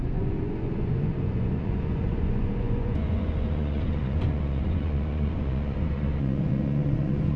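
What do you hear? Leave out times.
Tractor engine running, heard from inside the cab.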